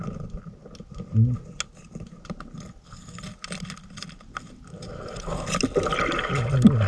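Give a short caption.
Muffled underwater sound picked up by a camera held below the surface.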